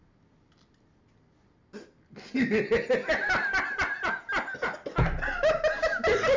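Several people laughing hard in quick rhythmic pulses, starting about two and a half seconds in after a quiet stretch and a brief sharp sound.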